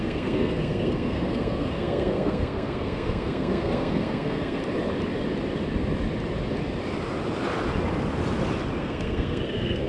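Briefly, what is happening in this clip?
Surf washing up over the sand around the feet, with wind buffeting the microphone: a steady rushing noise.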